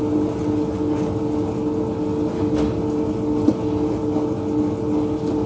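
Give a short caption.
Steady hum of bakery machinery, with two held tones over an even whirring noise, unchanged throughout, and a few short knocks.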